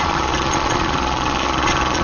Sound effects > Vehicles
TOONVeh-CU Jalopy, Jerky, Sputters, Horns Nicholas Judy TDC
A jerky jalopy with sputters and horns.
Blue-brand, Blue-Snowball, horn, jalopy, jerky, sputter